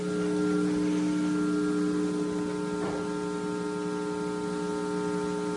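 Small guitar amplifier humming steadily with mains hum, its input cable plugged into a corn dog instead of a guitar.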